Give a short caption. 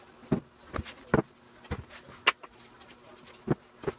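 Irregular sharp knocks and taps of cut blockboard panels being handled and set down on a wooden worktable, over a faint steady hum.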